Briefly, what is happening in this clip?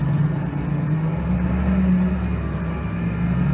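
Outboard motors on a center-console boat running hard in shallow water.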